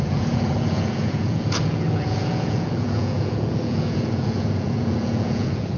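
Dirt-track race car's engine running steadily as it laps the oval, its note rising and dipping slightly. A single sharp click a little over a second in.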